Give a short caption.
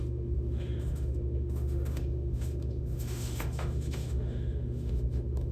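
Soft, irregular rustling and sliding of paper as a stack of small colouring sheets is handled and leafed through, with a couple of light taps, over a steady low hum.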